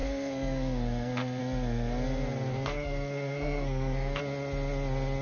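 Two-stroke chainsaw engine running steadily at high revs while cutting wood, its pitch wavering slightly. A light tick comes about every second and a half.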